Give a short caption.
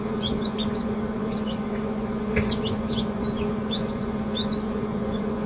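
Newly hatched chicks peeping in short, scattered high chirps inside an incubator.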